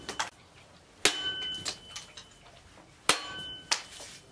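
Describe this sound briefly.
A heavy forged knife of tractor disc-plough steel chopping bamboo and wood on a wooden block: a long run of sharp chops, each with a brief metallic ring from the blade.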